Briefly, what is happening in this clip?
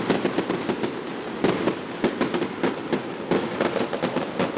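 A fireworks display going off continuously, with rapid bangs and crackling over the hiss of spark fountains.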